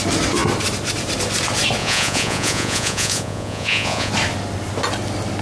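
Truffle being shaved on a handheld truffle slicer, a quick run of rasping strokes that stops about three and a half seconds in. A few light knocks follow.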